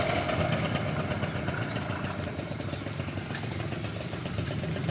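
2001 Asiastar 50cc two-stroke automatic scooter engine idling steadily, running smoothly.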